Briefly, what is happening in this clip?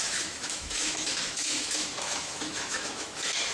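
Gift-wrapping paper rustling and crinkling as a wrapped present is handled and unwrapped, in irregular crackles.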